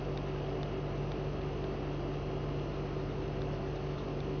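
Steady background hum with a faint hiss, holding two constant low tones, with a few faint ticks now and then.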